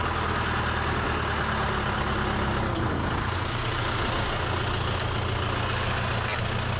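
Tractor's diesel engine running steadily at a low, even speed, its note shifting slightly about two and a half seconds in.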